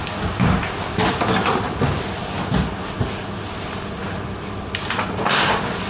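A few scattered knocks and clicks of hands and tools handling metal parts inside an open car door, the loudest about five seconds in.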